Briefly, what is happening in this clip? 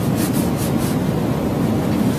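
Oil-paint brush scrubbing and dragging across a stretched canvas, with several short runs of scratchy strokes, over a steady low rumble of background noise.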